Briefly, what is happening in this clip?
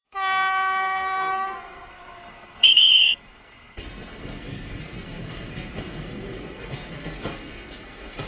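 Train running along the rails with a steady rumble and clickety-clack.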